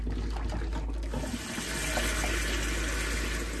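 Water poured off a saucepan of boiled eggs into a stainless steel sink, then a tap running steadily into the pan from about one and a half seconds in, filling it with cold water.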